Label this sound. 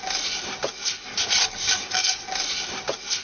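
spinning bottle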